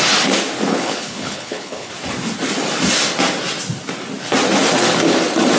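Soft thumps, bumps and rustling of a child doing a backward roll on the floor, with knocks scattered through and the busiest, loudest movement about four and a half to five and a half seconds in.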